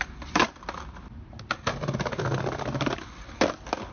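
Skateboard wheels rolling over brick pavers with a fast, rattling clatter, broken by three sharp clacks of the board hitting the bricks: about half a second in, just before two seconds, and near the end. The sound cuts off abruptly.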